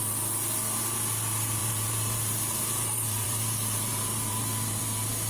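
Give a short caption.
Engine of a CY-20 2 m³ underground mining loader (scooptram) running as the machine drives.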